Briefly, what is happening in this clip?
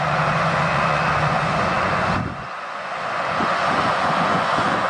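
Airbus A320 jet engines spooling up to takeoff thrust.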